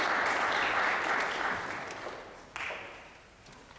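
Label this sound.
audience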